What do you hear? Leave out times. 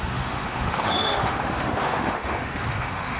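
Steady road noise from a moving vehicle, with wind buffeting the microphone.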